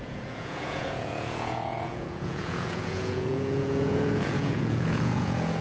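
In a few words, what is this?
motorcycle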